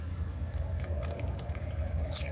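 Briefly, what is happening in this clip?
Small handling sounds of food being served.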